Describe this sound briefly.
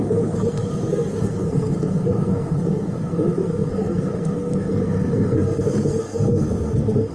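Scuba diver's regulator breathing heard underwater.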